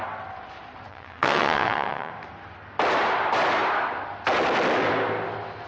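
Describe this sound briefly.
Gunfire from a pistol and a submachine gun.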